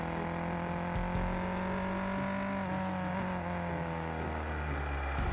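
KTM 690 Duke R's single-cylinder engine running on the move at part throttle. Its pitch rises slightly for the first half, then falls as the revs drop.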